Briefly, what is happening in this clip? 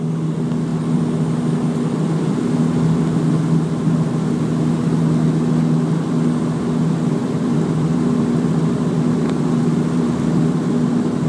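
Propeller aircraft's engines running steadily, heard inside the cabin.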